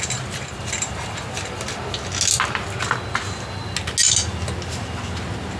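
Small plastic clicks and rattles as a hair dryer's plastic handle housing is worked apart by hand, with a cluster of sharper clicks about two and a half seconds in and one louder snap about four seconds in as the cover parts come loose. A low steady hum lies underneath.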